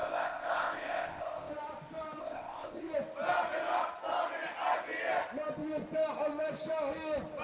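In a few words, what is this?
crowd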